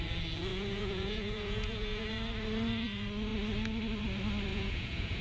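Motocross dirt bike engine running under throttle, its pitch stepping up about half a second in and dropping about three seconds in, with a steady hiss over it.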